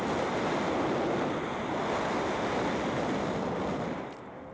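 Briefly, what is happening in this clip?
Wind rush on the microphone of a camera riding a mountain bike downhill fast on a dirt trail, mixed with the rumble of tyres and bike over the ground. It is loud and swells and eases with speed.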